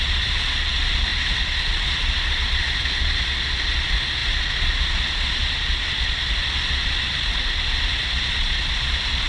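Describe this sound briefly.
Steady wind rush on the microphone mixed with engine and road noise from a touring motorcycle cruising at road speed.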